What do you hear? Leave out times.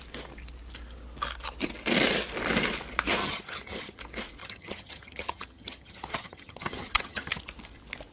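Close-miked crunching and chewing of a puffed corn snack chip. The crunching comes in three bursts.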